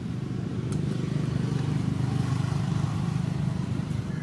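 Motorbike engine running, a low steady drone that grows a little louder after the first second and eases toward the end, with a single click about a second in.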